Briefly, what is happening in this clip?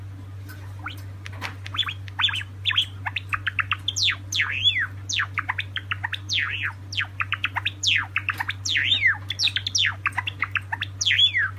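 Silver Java sparrow singing: a few soft clicks.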